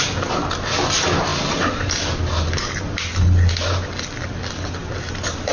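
Close-miked crunchy chewing of raw sesame and mixed seeds: a dense run of small crackles, with a metal spoon clinking and scraping in a glass cup. A brief low rumble about three seconds in.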